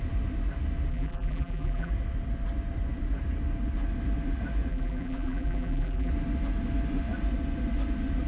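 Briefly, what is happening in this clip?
Creality K1C 3D printer running a high-speed print: a steady rumble from its fans and fast-moving print head, with a thin steady whine over it.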